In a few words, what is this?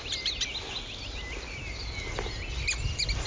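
birds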